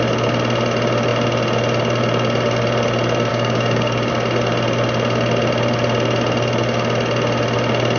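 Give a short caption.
Steady mechanical whir of an 8mm film projector running, an unchanging hum with a few fixed tones.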